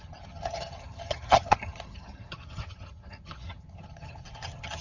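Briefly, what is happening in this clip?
Paper wrapper of a wrap rustling, scraping and tearing as it is peeled open by hand.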